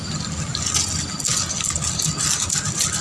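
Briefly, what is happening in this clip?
Small knife scraping the scales off a tilapia, a run of irregular light scratches and clicks.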